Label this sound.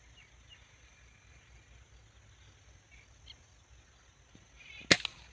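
air rifle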